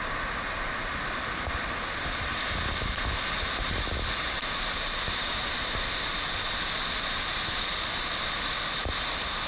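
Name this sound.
surf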